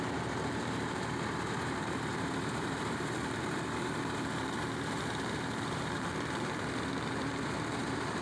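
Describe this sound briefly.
Small engine running steadily at one constant speed, a dense continuous hum.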